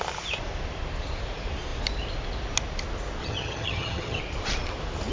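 Outdoor ambience: a steady low rumble with a few short bird chirps and several sharp clicks.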